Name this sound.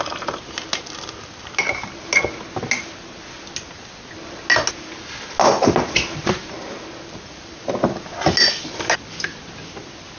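kettle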